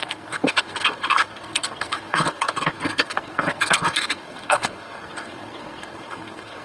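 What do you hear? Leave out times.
Spatula spreading whipped cream in a glass baking dish, with irregular light clicks and taps as it touches the glass.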